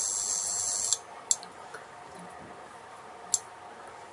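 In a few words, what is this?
induction cooktop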